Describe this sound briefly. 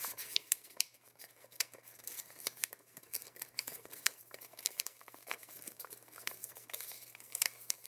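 Origami paper being folded and creased by hand: a faint, continuous stream of small crinkles and crackles as the sheet is handled and pressed flat. A steady low hum runs underneath.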